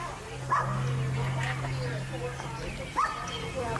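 A dog yipping twice, short rising yelps, over a steady low hum.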